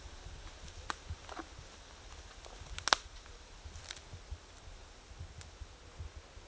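A few sharp cracks and rustles of dry twigs and leaf litter on a forest floor, the loudest about three seconds in, over a steady low rumble.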